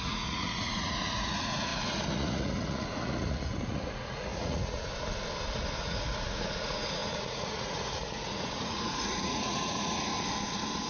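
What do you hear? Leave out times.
Model jet's turbine engine running with a loud, steady high whine.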